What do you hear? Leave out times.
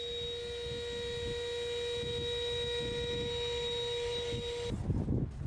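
Electric air pump running with a steady, even hum while it inflates a car air mattress.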